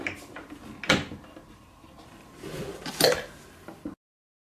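Hands handling the wooden frame and plywood base of a flat-pack chair on cardboard, with a T-handle hex key: light knocks and clatter, with two louder knocks about a second and a half and three seconds in. The sound cuts off abruptly a little after three and a half seconds in.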